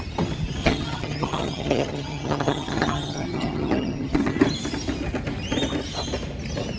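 Outdoor ambience of background voices chattering, with small birds chirping high overhead and a few scattered clicks or knocks.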